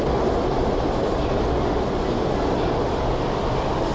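MTR SP1900 (IKK) electric train running steadily between stations, heard from inside the passenger car: an even rumble of wheels on rail and the train's running noise.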